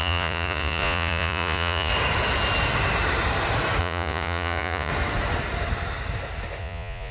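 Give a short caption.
Kintetsu Osaka Line 10-car rapid express, an electric commuter train, approaching and passing.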